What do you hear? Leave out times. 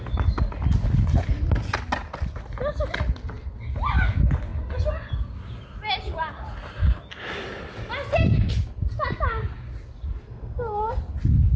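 A football being kicked and bouncing on asphalt.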